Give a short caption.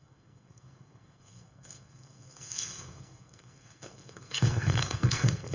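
Crinkling and rustling of something being handled and torn, in irregular bursts with quiet gaps between.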